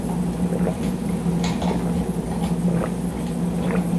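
A person gulping down beer from a glass: a few soft, irregular swallowing clicks over a steady low hum.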